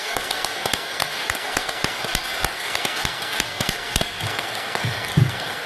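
Audience applauding: a steady patter of many hands, with louder single claps close by standing out about three times a second, thinning out near the end.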